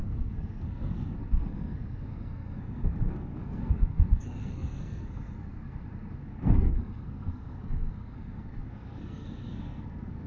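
Motorcycle riding slowly through a junction, a low rumble mixed with wind buffeting the microphone in gusts, and a brief louder burst of noise about two-thirds of the way in.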